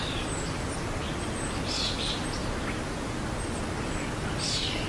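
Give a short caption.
Birds chirping now and then in short, high calls over a steady low background hiss.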